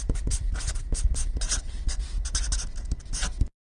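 Writing on a surface: quick, irregular scratchy strokes of a writing tool, cutting off abruptly shortly before the end.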